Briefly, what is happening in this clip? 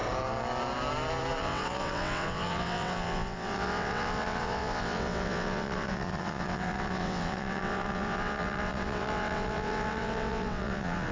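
IAME X30 125cc two-stroke kart engine heard from onboard.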